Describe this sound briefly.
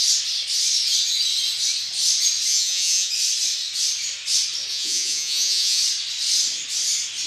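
Several emu chicks peeping: a continuous chorus of high, overlapping chirps.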